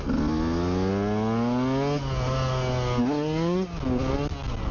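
KTM dirt bike engine revving hard in second gear for a power wheelie, with the throttle held open so the front wheel lifts. The revs climb for about two seconds and hold briefly. They climb again and drop suddenly a little before 4 seconds in, then rise once more.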